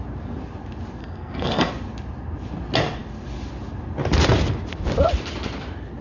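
Knocks and clatter of a goat's hooves shifting on the hollow plastic top of a pet carrier: a few separate thumps, with a quick cluster about four and a half seconds in, over steady background noise.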